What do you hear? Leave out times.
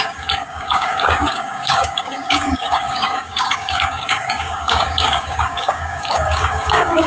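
Bully kutta puppy lapping milk from a bowl: quick, irregular wet clicks and slurps.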